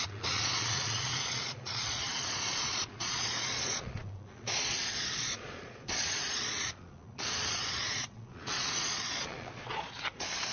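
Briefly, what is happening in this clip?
Aerosol can of Plasti Dip rubberized coating spraying in short passes.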